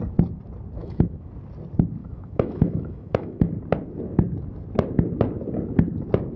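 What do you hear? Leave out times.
Aerial firework shells bursting in quick succession.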